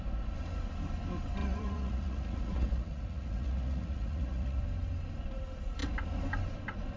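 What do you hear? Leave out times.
Semi truck's diesel engine running with a steady low rumble inside the cab.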